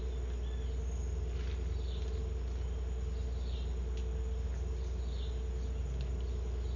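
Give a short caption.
Insects droning steadily: one high-pitched buzz held on a single pitch, with a lower pulsing drone beneath and a steady low rumble.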